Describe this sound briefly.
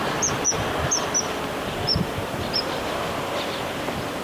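Common kingfisher calling.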